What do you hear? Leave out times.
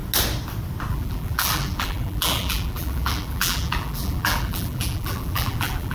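Scattered short squeaks and slaps, about a dozen at irregular intervals, from two barefoot partners stepping and pivoting on a glossy floor and meeting arm to arm in a knife-flow drill. A faint steady room hum lies underneath.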